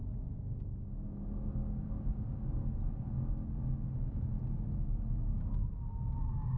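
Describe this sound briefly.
Porsche Cayenne Turbo's twin-turbo V8 heard from inside the cabin at circuit speed, over heavy road and tyre noise.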